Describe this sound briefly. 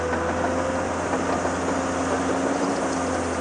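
Large Caterpillar diesel engines running steadily as the 390D excavator works and loads the 773D dump truck, the engine note wavering slightly in pitch now and then.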